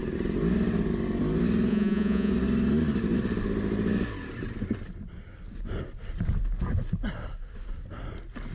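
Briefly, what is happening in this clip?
Two-stroke Yamaha YZ250 dirt bike engine revving up and down as it is worked through a rut.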